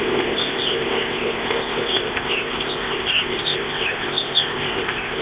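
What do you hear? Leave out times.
Light rain pattering steadily, with a constant low hum underneath and scattered short, high chirps throughout.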